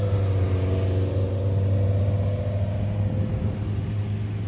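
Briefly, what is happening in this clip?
Car engines at low revs as cars roll slowly past, a deep steady hum.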